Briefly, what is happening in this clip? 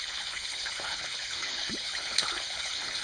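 Shallow forest stream running and trickling steadily.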